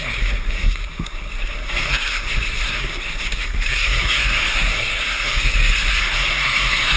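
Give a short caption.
Wind buffeting the microphone over the scrape and hiss of skis or a snowboard sliding on snow.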